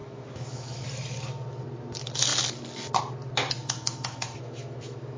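Getting ready to shave at a bathroom sink: a short hiss about two seconds in, then a run of light clicks and taps as items are handled, over a steady low hum.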